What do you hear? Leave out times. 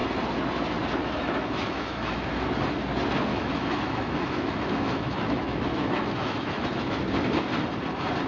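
A tow tractor pulling a train of loaded cargo carts off a ferry across its steel ramp: a continuous loud rattling clatter of cart wheels and frames.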